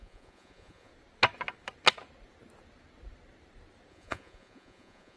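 Split firewood pieces dropped and knocking together on the ground: a quick run of about five sharp wooden knocks about a second in, then one more knock a few seconds later.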